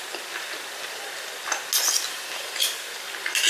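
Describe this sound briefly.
Metal knife and fork clinking and scraping against a wooden serving board while corn kernels are gathered onto the fork: a scatter of short, sharp clicks at an uneven pace.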